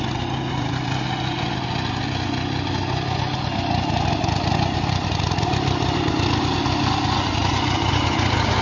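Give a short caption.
Small walk-behind power tiller's engine running steadily as its rotary tines work through wet paddy mud.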